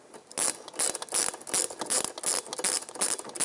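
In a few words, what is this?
ratchet wrench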